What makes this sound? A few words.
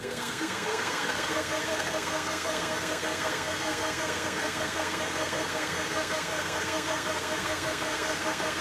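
lathe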